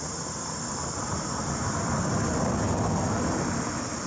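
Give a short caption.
Outdoor ambience: a steady high hiss.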